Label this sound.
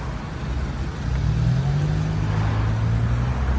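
engine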